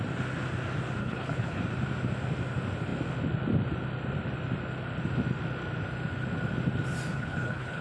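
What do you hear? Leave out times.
A car driving slowly, heard from inside the cabin: a steady low engine hum under tyre and road noise, with a faint steady high whine running through it.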